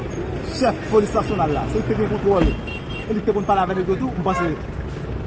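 Voices talking over a steady background of street noise.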